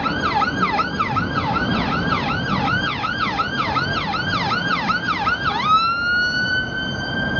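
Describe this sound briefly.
Emergency ambulance siren on a Fiat Ducato ambulance.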